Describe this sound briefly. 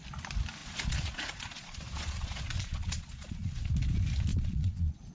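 Mangrove twigs and leaves crackling and snapping as branches are pushed aside and handled.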